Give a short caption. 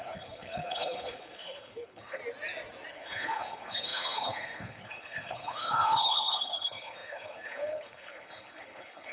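Basketball game in a large hardwood-floored gym: the ball dribbling and bouncing on the court, short high sneaker squeaks now and then, and players and coaches calling out, all echoing in the hall.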